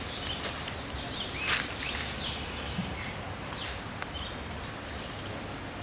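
Outdoor background noise with a low steady hum and several faint, brief high-pitched chirps and short falling calls from an animal or bird.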